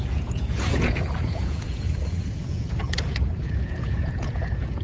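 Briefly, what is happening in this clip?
Spinning reel handling during a cast and retrieve.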